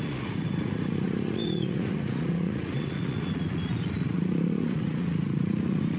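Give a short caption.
Many small motorcycle and scooter engines running together in slow, crowded traffic, idling and pulling away as they creep forward. A few faint short high chirps sound over the engine noise.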